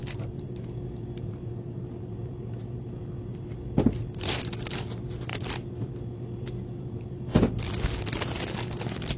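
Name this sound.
labels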